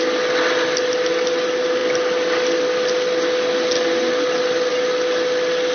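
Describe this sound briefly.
Steady background hum with a few faint, light metallic clicks from a hand tool being worked at a fitting on the motorcycle's clutch cover.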